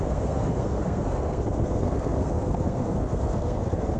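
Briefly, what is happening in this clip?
A car driving steadily along the road: a constant low rumble of tyre and wind noise.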